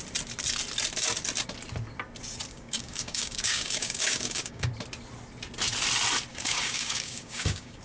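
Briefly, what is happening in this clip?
Foil wrapper of a Bowman's Best baseball card pack crinkling and tearing as it is pulled open by hand.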